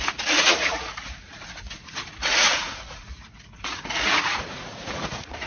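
Snow crunching and scraping in rough bursts about every second and a half, as snow is pushed and packed together.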